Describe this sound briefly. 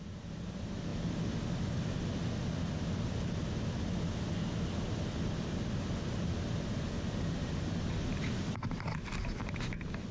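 Small 250-size quadcopter's motors and propellers running steadily, recorded by a camera on board, with wind noise on the microphone.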